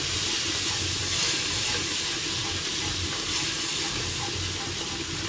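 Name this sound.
frying food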